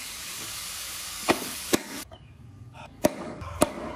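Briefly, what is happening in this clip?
Wooden doors of a carved BMW X6 model car clacking shut by hand.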